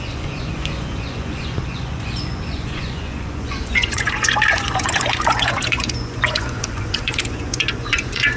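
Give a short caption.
Liquid being poured and splashing while cooking.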